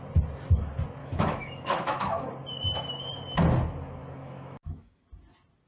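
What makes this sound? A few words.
door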